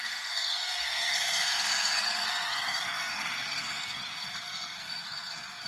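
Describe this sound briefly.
Bachmann OO-gauge Class 57 model locomotive's DCC sound decoder playing a Class 57 diesel engine (EMD two-stroke) running under power. It sounds thin through the model's small speaker, with no bass.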